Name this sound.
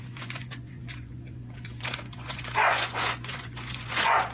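dog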